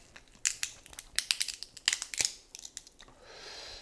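King crab shell cracking and snapping as it is pulled apart by hand, a quick run of sharp crackles.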